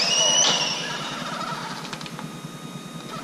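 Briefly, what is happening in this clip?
Heavy metal door creaking as it swings open: a string of squeals that glide up and down in pitch.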